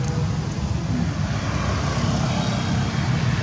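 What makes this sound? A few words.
traffic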